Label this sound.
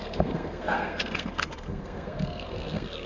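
fly reel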